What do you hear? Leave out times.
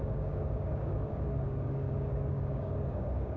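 Car driving along a road: a steady low rumble of engine and road noise with a faint hum that shifts slightly in pitch now and then.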